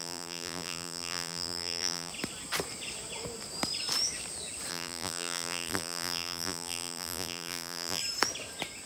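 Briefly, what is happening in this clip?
Wild birds calling in trees and bushes.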